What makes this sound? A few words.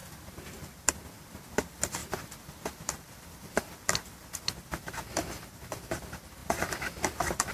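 spoon in cup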